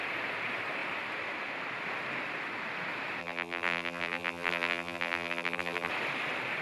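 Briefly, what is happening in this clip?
Fast water of a rocky stream rushing over boulders in small cascades: a steady, loud rush of white water.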